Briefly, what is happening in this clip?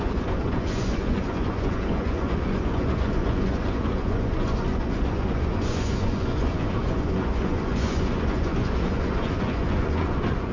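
Steam train hauled by Setesdalsbanen's Lok 6 running steadily along the track.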